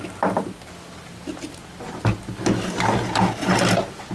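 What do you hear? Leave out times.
Hands handling a small plastic rotor and lamp parts over a workbench.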